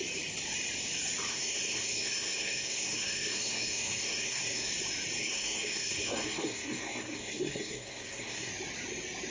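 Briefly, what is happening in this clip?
Steady machine-shop noise: a high hiss with a few light knocks.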